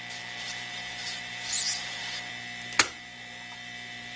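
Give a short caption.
Handheld heat gun running steadily, a constant hum with a thin high tone, as it heats the solder joints of a laptop DC power jack to melt them.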